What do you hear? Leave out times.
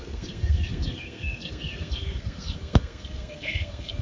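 Small birds chirping: many short, high calls scattered through the whole stretch, over a faint low rumble and a few sharp clicks.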